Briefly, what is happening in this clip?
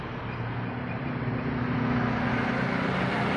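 An engine running steadily.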